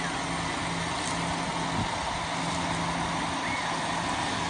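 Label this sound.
car engine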